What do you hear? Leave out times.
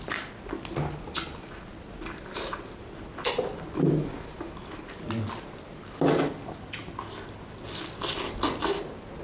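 Close-miked eating: a woman chewing and biting into chicken curry with rice, with wet mouth clicks and smacks coming at irregular intervals and a few louder bites.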